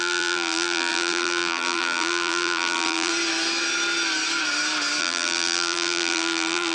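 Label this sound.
ATV engine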